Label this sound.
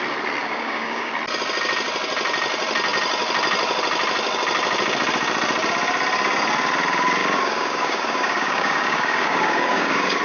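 auto-rickshaw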